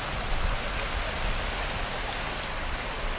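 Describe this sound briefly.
River current running and trickling, slowly growing louder.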